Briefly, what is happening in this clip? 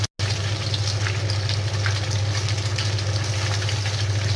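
Breaded milk fingers deep-frying in a pan of hot oil: a steady sizzle with small crackles, over a loud, steady low hum.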